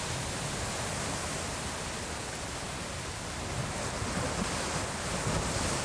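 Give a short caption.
Heavy Pacific surf breaking against basalt rocks.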